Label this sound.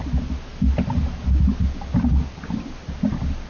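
boat hull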